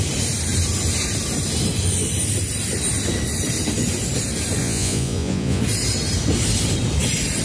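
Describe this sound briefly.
Container cars of a Canadian National intermodal train rolling past at a steady pace: a continuous rumble of wheels on the rails with a high hiss over it.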